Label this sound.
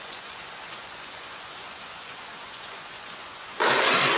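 ticks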